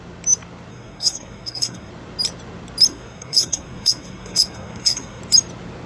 Sound effects > Objects / House appliances
forks scraping together. creepy sound